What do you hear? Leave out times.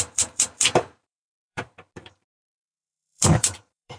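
Burner igniter of a Suburban SDS2 gas cooktop clicking as a burner is lit: a quick, even run of about eight sparks, a few fainter ticks.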